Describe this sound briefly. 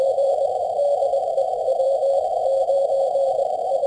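Morse code (CW) heard through a ham radio receiver's narrow filter: a keyed tone sends dots and dashes over band hiss.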